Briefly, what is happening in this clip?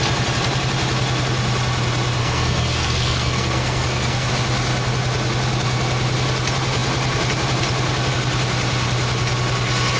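Truck's diesel engine running steadily, a low drone heard from inside the cab while driving.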